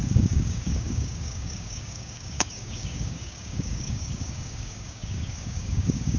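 Wind buffeting the microphone in uneven gusts of low rumble. Behind it an insect chirps steadily in high-pitched, evenly spaced pulses. One sharp click comes about two and a half seconds in.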